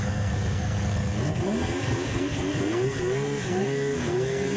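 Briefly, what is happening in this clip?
Yamaha SXR 700 snowmobile's 700 cc three-cylinder two-stroke engine idling.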